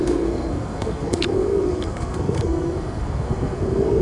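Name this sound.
pigeon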